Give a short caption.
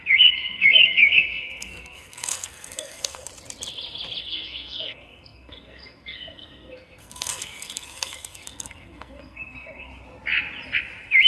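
Birds chirping on and off in short, high, gliding calls.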